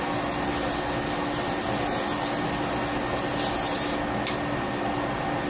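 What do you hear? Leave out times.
Light, intermittent scraping of a thin metal dental hand instrument against the walls of an access cavity in a plastic typodont tooth, smoothing the walls and clearing wax, over a steady background hum.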